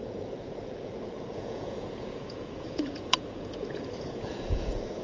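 Steady rush of flowing river water, with two sharp clicks about three seconds in and a low thump near the end.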